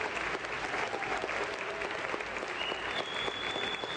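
A large crowd of children applauding steadily. A thin, high, steady tone rises and holds over the clapping for the last second and a half.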